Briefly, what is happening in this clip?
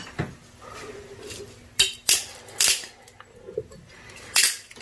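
Screw cap of a glass Bacardi Superior rum bottle being twisted open.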